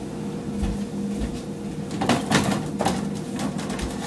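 Light handling noises in a kitchen: a few short clicks and knocks, with dull low thumps, over a steady low hum.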